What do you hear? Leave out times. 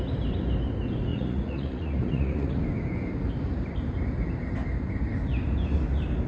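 Outdoor background noise, a steady low rumble, with a small bird chirping in quick runs of short falling chirps.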